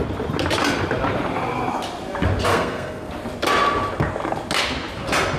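Foosball being played with two balls: hard knocks and clacks as the balls are struck by the plastic men and hit the table walls and goal, and rods bang against their bumpers, coming irregularly about a second or so apart. There is a brief high squeak a little before four seconds in.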